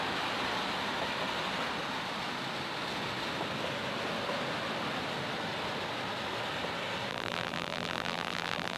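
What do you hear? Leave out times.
Container freight train passing close by: the steady rolling noise of its flatcars' wheels on the rails.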